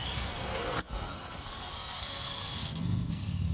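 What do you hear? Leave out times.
Electric motor and gear whine of a Tamiya Volkswagen Karmann Ghia M-06L RC car driving on asphalt, rising and falling with the throttle over a steady rumble of tyres on the pavement.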